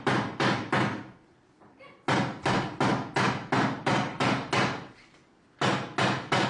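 Sharp knocks of a hard object being struck over and over, about three a second, in runs of several strikes broken by pauses of about a second.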